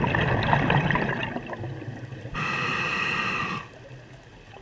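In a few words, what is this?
scuba regulator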